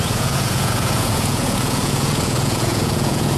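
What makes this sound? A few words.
engine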